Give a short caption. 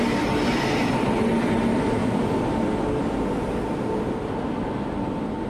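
Indian Railways WAP-7 electric locomotive hauling a passenger train into the platform.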